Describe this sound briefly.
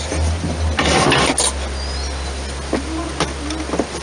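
Scattered light clicks and taps of small metal screwdriver bits and parts being handled in a plastic precision screwdriver set.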